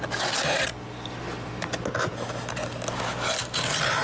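Cardboard shipping box being cut open with a box cutter: a few short scrapes of the blade through packing tape and cardboard, with scattered sharp clicks and taps as the box is handled.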